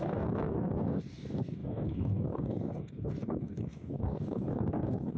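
Sea wind buffeting a phone's microphone in a loud, gusting rumble that eases briefly about a second in.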